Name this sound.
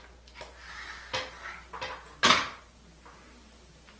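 flat iron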